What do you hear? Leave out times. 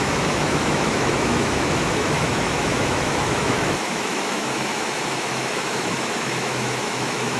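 Steady rush of water pouring out of culvert pipes and splashing into a shallow stream. Its low rumble drops out and comes back abruptly a few times.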